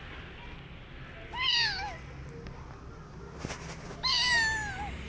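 A kitten meowing twice: a short meow about one and a half seconds in, then a longer one about four seconds in that falls in pitch.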